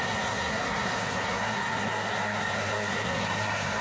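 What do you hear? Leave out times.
SAME Titan 145 tractor's diesel engine running steadily while pulling a homemade aerator through the ground, with a steady whine above the engine hum.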